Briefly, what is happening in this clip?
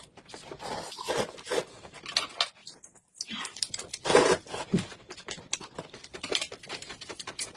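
Close-miked eating sounds: noodles slurped, mouth chewing, and small plastic snack packets crinkling and being torn open, as a run of sharp crackles and rustles.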